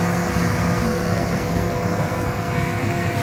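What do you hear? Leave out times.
Small hatchback car's engine running as it pulls away from the curb and drives off, its steady hum slowly fading into the distance.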